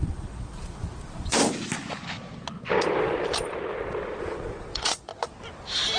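A single gunshot about one and a half seconds in, the loudest sound here, that drops a wild boar. A rough noisy sound follows for about two seconds, then two sharp clicks, and near the end a high steady tone begins.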